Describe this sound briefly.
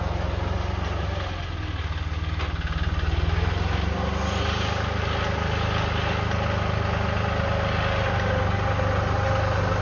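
Farm tractor engine idling steadily.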